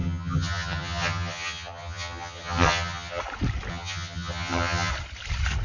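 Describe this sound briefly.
Feet kicking and splashing through ankle-deep water.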